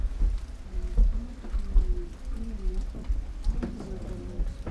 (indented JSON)
{
  "title": "graveled ocean, veranda, Nanzenji, Kyoto - rain, steps",
  "date": "2014-11-02 11:21:00",
  "latitude": "35.01",
  "longitude": "135.79",
  "altitude": "74",
  "timezone": "Asia/Tokyo"
}